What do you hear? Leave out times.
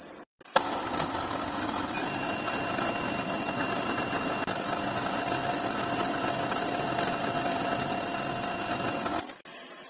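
Milling machine taking a light finishing cut in a metal mould plate.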